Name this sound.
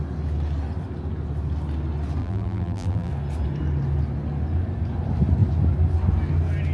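engine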